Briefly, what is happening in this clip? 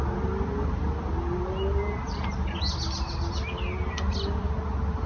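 Steady low rumble under a distant car engine revving up and down.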